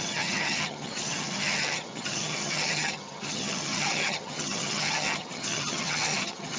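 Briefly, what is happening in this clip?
Parkside cordless circular saw, running on its 4Ah battery, making one short cut after another through a sandwich of two 18 mm plywood sheets.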